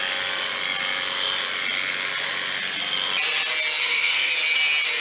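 A steady machine hum with high whining tones, which changes abruptly about three seconds in to an angle grinder grinding a cow's hoof during hoof trimming. The grinder makes a hissing rasp over a motor whine whose pitch wavers as the disc bites into the horn.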